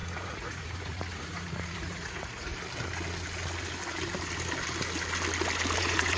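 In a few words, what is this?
stream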